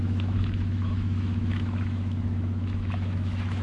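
Sea-Doo jet ski engine running steadily at low speed with a constant hum, and water lightly splashing against the hull.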